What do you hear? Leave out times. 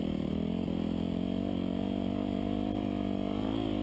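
Off-road dirt bike engine heard from on the bike itself, revving up and dropping back again and again as the rider accelerates, shifts and eases off over rough trail.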